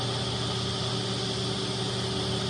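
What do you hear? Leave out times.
KATO mobile crane's engine running at a steady pitch while it hoists a prefabricated wall panel, with a thin high whine alongside.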